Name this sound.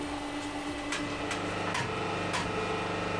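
hydraulic press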